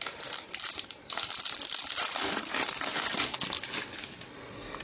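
A foil trading-card packet being torn open and crinkled in the hands. The crackle is dense at first and dies away about four seconds in.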